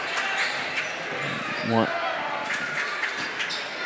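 A basketball being dribbled on a hardwood gym floor, a few sharp bounces over the steady noise of a crowd in a large gymnasium.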